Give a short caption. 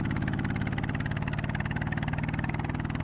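Single-cylinder diesel engine of a Kubota RT155 walking tractor running steadily under load as it tries to drag its loaded trailer out of the mud.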